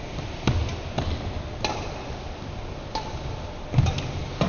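Badminton rally: rackets striking the shuttlecock, about six sharp, irregularly spaced hits, with footfalls thudding on the wooden court floor.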